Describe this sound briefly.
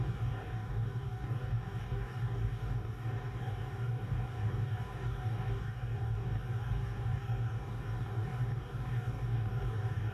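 Steady cockpit noise inside an Aero L-29 Delfin jet trainer in flight: the drone of its Motorlet M-701 turbojet and the air rushing past the canopy. A strong low hum with a few fainter steady tones above it, unchanging throughout.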